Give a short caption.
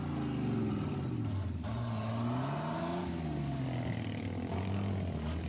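Nissan Patrol 4x4 engine revving hard as it claws up a soft sand dune.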